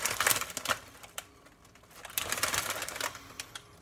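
Potato chip bag crinkling and crackling as it is handled, in two bouts: during the first second and again from a little past two seconds in.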